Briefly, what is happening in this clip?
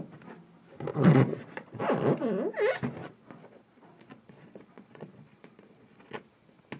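A vinyl registration decal being picked and peeled off a snowmobile hood by fingernail, its warmed adhesive letting go in irregular short scratchy rips.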